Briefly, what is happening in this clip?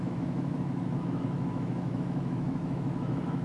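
Steady low mechanical hum with a faint, thin high tone held level throughout.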